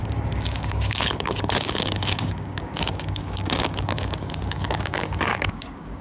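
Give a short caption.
Hands handling a small plastic tackle box of jigs.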